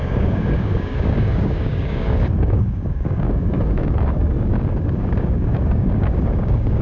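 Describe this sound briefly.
Motor scooter engine running as the scooter rides along the road.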